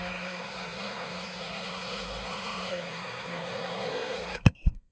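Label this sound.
drone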